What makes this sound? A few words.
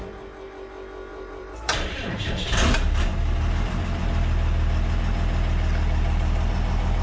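diesel engine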